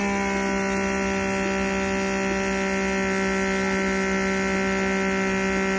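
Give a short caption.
FoodSaver handheld vacuum sealer running, its small pump motor giving a steady hum as it draws the air out of a zipper vacuum bag through the bag's valve.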